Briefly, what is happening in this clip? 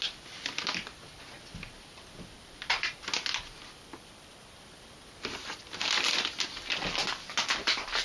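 Intermittent rustling and crinkling handling noise, coming and going irregularly.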